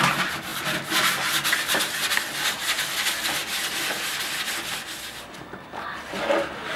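Sandpaper rubbed by hand over the varnished pine sides of old cabinets in quick back-and-forth strokes, easing off for about a second near five and a half seconds in. This is preparing the old finish for painting.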